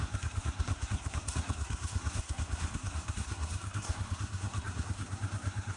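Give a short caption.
1974 Honda CB360's air-cooled parallel-twin engine idling steadily, with an even, low exhaust pulse.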